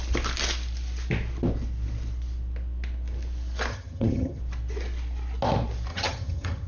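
Hands opening a Panini trading-card box: scattered short rustles, taps and tearing of cardboard and wrapping, with the lid lifted near the end. A steady low hum runs underneath.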